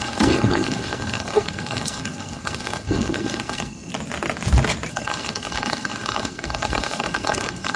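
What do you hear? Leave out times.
Handling noise from a handheld phone carried while walking, with footsteps.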